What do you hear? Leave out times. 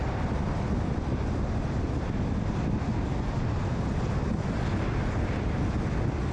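Car driving along a city road: steady tyre and engine noise with a low rumble.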